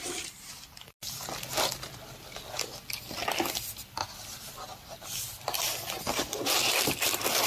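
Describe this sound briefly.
Paper and card packaging rustling and crinkling as it is handled in a gift box: short bursts.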